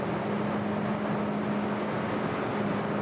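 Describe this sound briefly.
Large farm tractor's engine running steadily with a constant low drone as the tractor reverses slowly.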